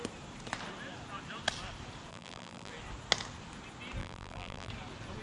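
Softball players talking at a distance across the field, with a few sharp knocks; the clearest two come about one and a half and three seconds in.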